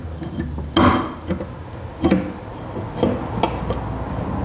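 A few separate sharp clicks and taps, the loudest about a second in, as a Fluke voltage tester's probe tips are poked and wiggled into the slots of a 30 amp twist-lock receptacle to make contact.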